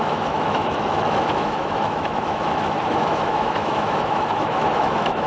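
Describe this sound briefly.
A car driving on a wet highway in rain, heard from inside the cabin: steady tyre and road noise, with a few brief swishes of the windscreen wiper.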